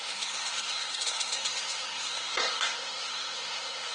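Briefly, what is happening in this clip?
Steady hiss of diced vegetables frying and steaming in a pan.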